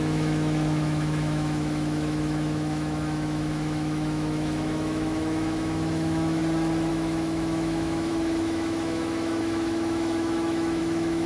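Warmed-up race-derived piston engine of a bush plane running at high throttle, its four-blade propeller turning: a loud, steady drone whose pitch creeps up slightly about halfway through.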